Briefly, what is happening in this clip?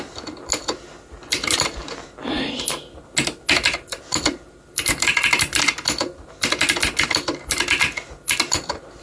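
Typing on a Drop + OLKB Planck V6 ortholinear mechanical keyboard fitted with clicky Gateron Blue switches.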